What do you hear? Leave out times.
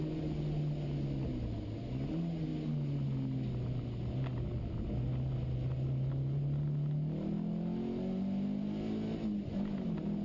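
Peugeot 309 GTI 16's 1.9-litre 16-valve four-cylinder engine heard from inside the cabin, driven hard. The engine note rises and falls with the revs.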